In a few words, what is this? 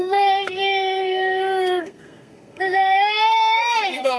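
child voice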